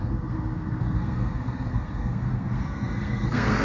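Steady low background rumble with faint hiss and no speech, growing a little brighter near the end.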